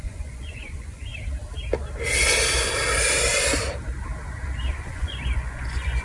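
A person exhaling a lungful of cannabis vape vapour in one long breath of about a second and a half, near the middle.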